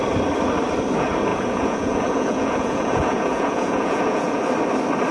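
A steady, distant engine drone that holds an even level throughout.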